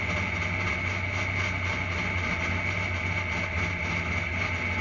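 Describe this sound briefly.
Henry J drag car's engine running at low, steady revs as the car rolls slowly, heard close up, with a steady high whine over it.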